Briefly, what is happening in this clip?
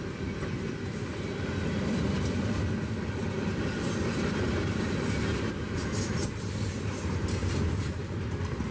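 Cars of a mixed freight train (coil-steel cars, autoracks, tank cars and hoppers) rolling past close by: a steady rumble of steel wheels on the rails with clacking over the rail joints.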